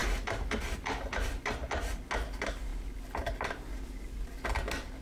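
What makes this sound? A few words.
hand tool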